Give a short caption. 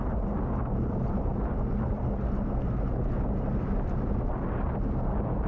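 Steady wind rush on the camera microphone of a moving bicycle: a loud, even low rumble with no change through the ride.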